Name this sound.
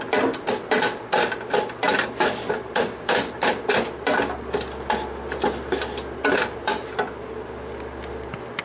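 frying pan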